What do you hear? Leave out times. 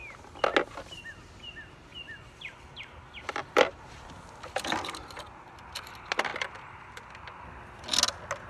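Scattered sharp clicks and knocks of hands working the mirror's wiring connector and plastic parts inside a car door.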